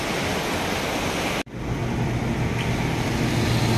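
Heavy rain pouring down, an even loud hiss. About one and a half seconds in, the sound cuts off abruptly and comes back with a truck's engine idling as a steady low hum under the rain.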